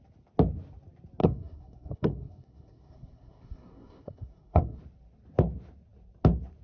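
A series of hard knocks: about six heavy strikes, each under a second apart, with a couple of lighter ones between.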